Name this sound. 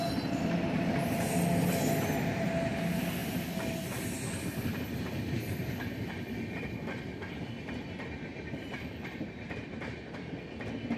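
train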